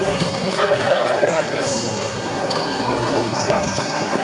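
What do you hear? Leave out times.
A basketball being dribbled on a hardwood gym floor, with short high sneaker squeaks and the chatter of players and onlookers echoing through the large gym.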